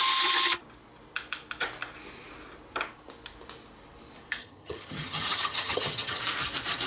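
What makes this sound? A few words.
drill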